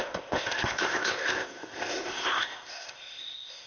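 Cardboard box flaps and packaging being handled: a quick run of knocks, scrapes and rustles as a hand digs into the compartments, dying down near the end.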